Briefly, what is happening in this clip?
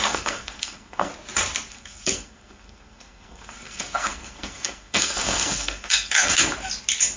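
Wrapping paper crinkling and rustling as hands fold and press it around a large box, in uneven spells of crackling with short quiet gaps and a few sharper crackles.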